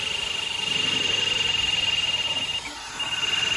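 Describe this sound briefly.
Voron 2.4 3D printer with an all-wheel-drive gantry printing at high speed: a steady high-pitched whine over the rushing whir of the fast-moving toolhead, which swells and eases as it moves.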